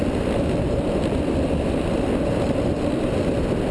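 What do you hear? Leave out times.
Street luge running downhill at speed: a loud, steady, deep rush of wind buffeting the helmet-mounted camera, mixed with the urethane wheels rolling over the asphalt.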